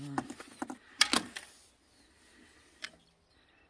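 A hummed 'mm' at the very start, then a few sharp metallic clicks about a second in and a lighter click near three seconds, as a bicycle disc brake caliper is handled and slid onto its mount over the rotor.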